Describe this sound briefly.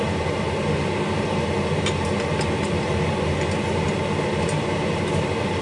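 A steady mechanical hum from a running motor, such as a fan, with scattered faint clicks of a spoon scraping chicken paste off the plastic blades of a pull-string food chopper.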